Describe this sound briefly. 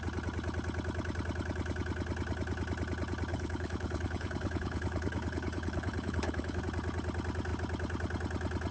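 Diesel engine of a two-wheel walking tractor idling steadily with a fast, even chug.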